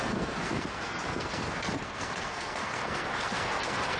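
Freight train cars rolling past, a steady rumble with irregular clattering knocks from the wheels on the track.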